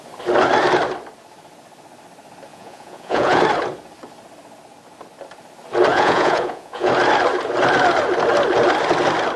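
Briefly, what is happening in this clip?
Home electric sewing machine stitching in four short runs.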